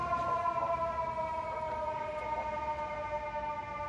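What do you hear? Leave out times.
Fire engine's mechanical siren sounding one long wail that slowly falls in pitch as it winds down, growing fainter as the truck drives away.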